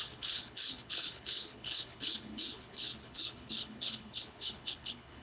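Straight razor scraping through lathered beard stubble on the cheek in a quick run of short strokes, about three to four a second, stopping about five seconds in.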